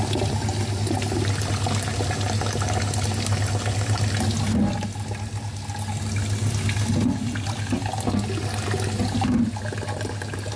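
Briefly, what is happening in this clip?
Kitchen tap running into a stainless steel saucepan in a stainless sink, water splashing over pork spare ribs as they are rinsed.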